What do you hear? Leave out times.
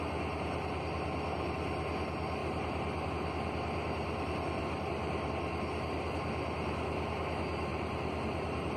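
LHB passenger coaches of an express train rolling past: a steady noise of wheels running on the rails.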